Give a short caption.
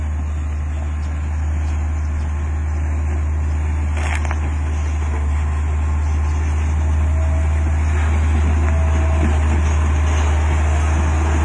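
Motor grader's diesel engine running as the machine approaches and passes close by, a steady low rumble getting gradually louder.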